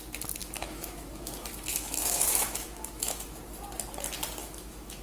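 Foil wrapper of a baseball card pack crinkling as it is opened and the card pulled out: faint crackles, a little louder about halfway through.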